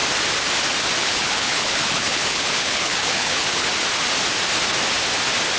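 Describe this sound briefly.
Loud, even static hiss from a blank or damaged stretch of old videotape.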